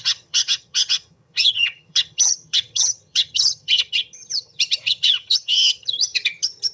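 Long-tailed shrike (pentet) calling in a fast run of sharp clipped notes mixed with short up-and-down whistled slurs, four or five a second. The calls cut off suddenly near the end.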